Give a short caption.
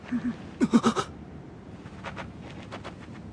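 A girl's wordless voice, muffled by a bamboo gag.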